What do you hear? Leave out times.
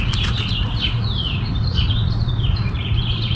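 Small scraping and crunching clicks as loose chunks of broken concrete are picked and pulled by hand from a chiselled-out step.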